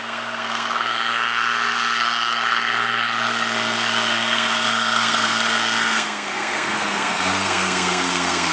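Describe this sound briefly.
Heavy diesel bus and truck engines labouring up a steep mountain road.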